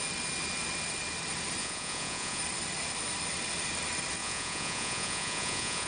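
Tupolev jet airliner's turbines running steadily on the apron: a constant rushing noise with a high, steady whine.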